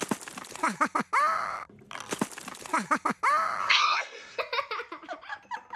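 A child's voice laughing and giving excited squeals with no clear words, in a string of short rising-and-falling cries; the loudest comes a little past the middle.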